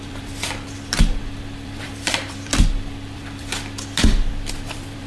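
A deck of tarot cards being shuffled by hand: about five separate short slaps and riffles of the cards, the strongest about four seconds in, over a faint steady low hum.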